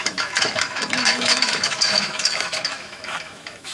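Irregular metallic clicks and clinks of a steel well pipe and hand tools being worked at a borehole head, with the sharpest clink about two seconds in.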